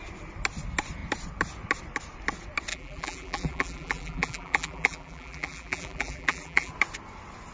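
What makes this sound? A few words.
knife sharpening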